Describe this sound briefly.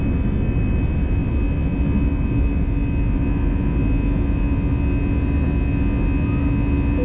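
Airbus A320's jet engines running steadily, heard from inside the passenger cabin: a loud, even drone with a constant high whine over a deep rumble.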